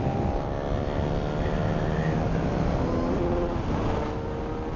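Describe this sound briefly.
Kawasaki Z900 inline-four engine pulling away gently.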